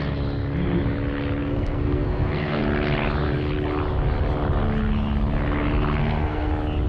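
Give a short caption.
One Design aerobatic monoplane's piston engine and propeller during an aerobatic display, its note repeatedly rising and falling in pitch as power and airspeed change through the manoeuvres.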